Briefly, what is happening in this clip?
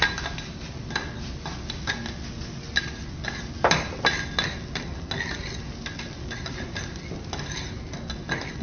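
Fried rice with diced beef sizzling on a steel teppanyaki griddle, over a steady hiss.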